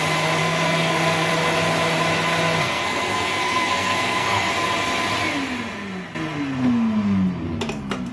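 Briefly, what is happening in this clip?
DeWalt 20-volt cordless 5-inch random orbital sander running steadily against a rusty cast iron drain pipe, grinding at thick paint and rust, with a vacuum running alongside to pick up the dust.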